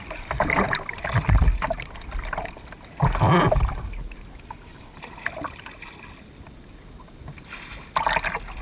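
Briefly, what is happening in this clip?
Kayak paddle strokes: the blades dipping and pulling through the water in a series of separate splashes.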